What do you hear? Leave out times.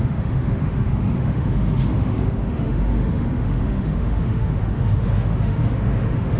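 Excavator's diesel engine running steadily under load.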